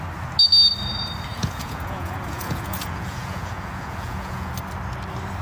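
Floodlit soccer-field ambience: a steady low rumble with distant players' voices, broken about half a second in by a brief high whistle and a few soft thuds.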